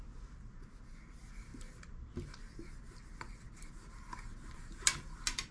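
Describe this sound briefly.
Broad felt tip of a 10mm dripstick marker, loaded with alcohol-based paint, rubbing across a bare metal sheet as a tag is written.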